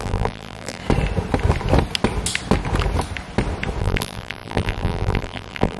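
Irregular knocks and clicks over a low rumble: handling noise from a handheld camera being moved and gripped close to the body.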